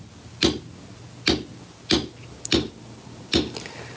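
A mallet striking a bar grounder backgrounding stamp into tooling leather, seven sharp taps at a steady working pace of a little more than one a second.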